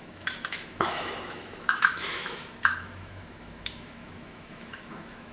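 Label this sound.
plastic connector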